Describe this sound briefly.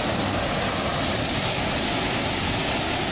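A steady, even rushing noise, like running water.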